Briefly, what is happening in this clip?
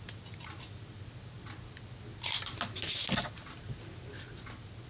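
Soft rustling and handling sounds of hands working preserved roses and tulle lace.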